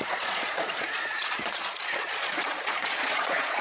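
Dry branches and twigs rustling and cracking as they are pushed aside, with irregular sharp snaps over a soft hiss.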